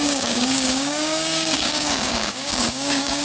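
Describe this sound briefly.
Parkside PRT 550 A3 550-watt electric grass trimmer running as it cuts grass and weeds. Its motor whine dips in pitch again and again and recovers, with many sharp ticks of the twin nylon line striking stems.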